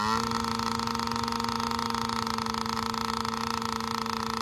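Yamaha PW50's small two-stroke engine running: its pitch rises briefly at the very start, then holds at a steady idle.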